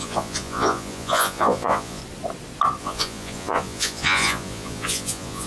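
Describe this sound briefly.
A person eating seafood: chewing and crunching.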